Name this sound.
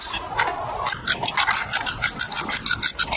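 ratchet wrench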